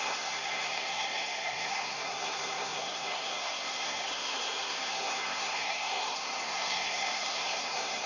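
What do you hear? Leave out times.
Electric hair dryer running steadily on the canvas: a constant rush of blown air with a faint motor whine, pushing fluid acrylic paint across the surface in a Dutch pour.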